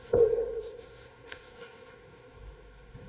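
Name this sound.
lectern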